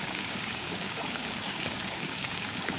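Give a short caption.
Steady rush of running and splashing water from spray jets falling into a hot-spring pool.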